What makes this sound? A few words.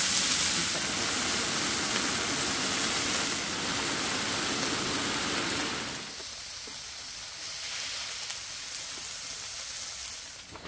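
sizzling meat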